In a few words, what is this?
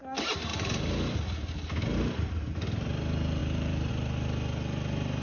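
scooter engine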